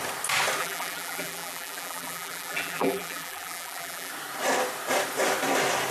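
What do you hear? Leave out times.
Scattered light knocks, taps and rustles of vegetable prep at a kitchen counter: a metal colander and bean sprouts handled at the sink and on a plate on the wooden countertop.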